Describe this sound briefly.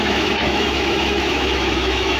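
John Deere 595D wheeled excavator's diesel engine running steadily as it digs soil and loads a dump truck. A few sharp clanks punctuate it.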